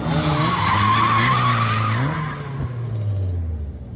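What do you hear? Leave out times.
A Toyota Cressida drift car with a swapped 3S-GTE turbocharged four-cylinder engine revs up and down through repeated drifts. Its rear tyres squeal in several long spells as it slides.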